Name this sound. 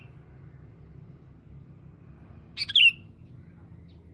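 bulbul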